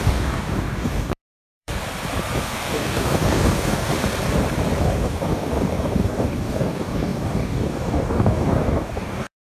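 Breaking surf and churning water, with heavy wind buffeting the phone's microphone. The sound cuts out completely twice for a split second, once about a second in and again near the end.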